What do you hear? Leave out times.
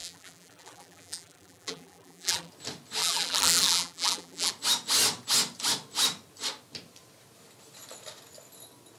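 Power drill run in a quick series of short trigger bursts.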